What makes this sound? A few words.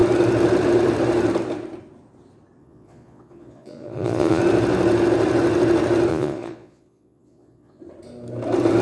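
sewing machine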